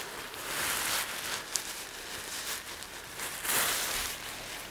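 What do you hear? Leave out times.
Nylon fabric rustling in three swells as a camping tarp and its bag are handled.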